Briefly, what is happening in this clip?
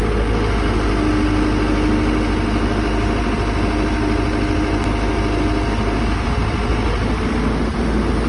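Engine of the loader holding the log, running steadily with a low drone and a whine that comes and goes.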